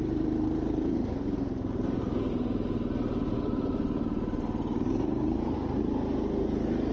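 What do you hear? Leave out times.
Predator 212 single-cylinder four-stroke engine in a Craftsman GT5000 riding mower running under load while driving over a trail, its pitch rising and falling several times with the throttle.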